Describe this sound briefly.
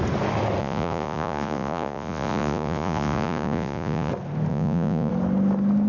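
Audi SQ7's V8 diesel engine running hard and its tyres rumbling and crunching over a loose gravel dirt track as the SUV drives fast past the microphone, with stones clattering under the wheels.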